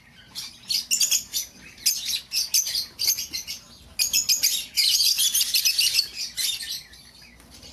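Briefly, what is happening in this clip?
Peach-faced lovebirds chattering.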